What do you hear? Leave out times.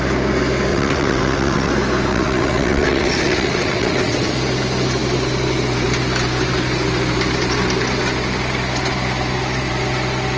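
JCB 16C-1 mini digger's Perkins diesel engine running just after starting.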